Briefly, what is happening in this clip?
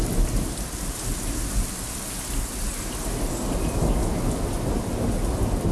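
Heavy rain falling steadily through a thunderstorm, with thunder rumbling in several long, low rolls that swell and fade one after another.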